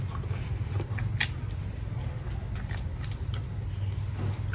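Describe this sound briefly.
Someone chewing and biting boiled chicken feet close to the microphone, heard as irregular short sharp clicks.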